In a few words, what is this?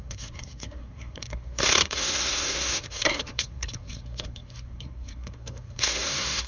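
electric screwdriver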